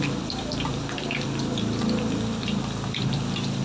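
Saba bananas frying in a pan of oil: soft, scattered crackling and popping over a steady low hum.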